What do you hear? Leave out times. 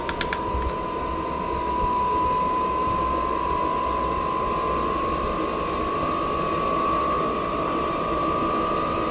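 Diesel air heater running.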